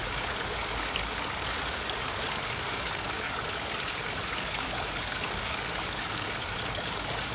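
Small trickling waterfall: thin streams of water falling from a stone wall and splashing steadily into a pond.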